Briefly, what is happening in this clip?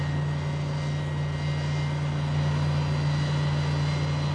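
Jet airliner engines running on an airport apron.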